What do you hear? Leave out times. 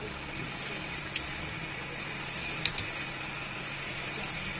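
Steady hiss of a hot-air rework station blowing through its nozzle onto a phone logic board, heating a part to loosen it. A few small sharp clicks from a scalpel blade working at the heated part.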